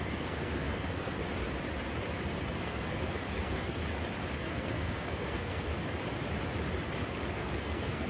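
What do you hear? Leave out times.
Small mountain stream pouring over a low rocky cascade: a steady, unbroken rush of water.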